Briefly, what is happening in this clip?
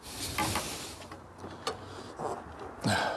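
Irregular scuffs and rustles of hands, sleeve and cable as a wiring loom is wiggled and pulled through a tight gap into the van's engine bay.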